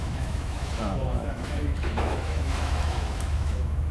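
Indistinct background voices over a steady low hum, with one sharp click about three and a half seconds in.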